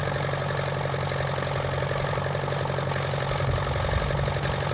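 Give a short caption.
Tractor engine idling steadily.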